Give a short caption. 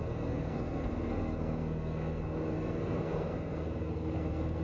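Piper PA-28's single piston engine and propeller running at takeoff power during the takeoff roll and lift-off, heard inside the cockpit as a steady drone.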